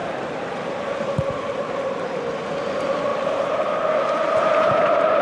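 Football stadium crowd noise, with supporters singing a sustained chant that swells louder near the end. A single dull thud about a second in.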